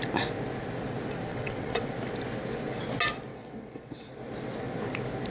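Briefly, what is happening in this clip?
Eating sounds.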